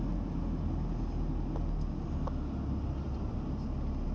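Steady low rumble inside a car's cabin: engine and road noise from a car moving slowly in city traffic.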